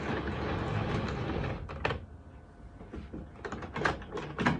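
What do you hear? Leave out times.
Plastic OO-gauge model locomotives being handled and set on the track: a scatter of light clicks and knocks from bodies and wheels meeting the rails.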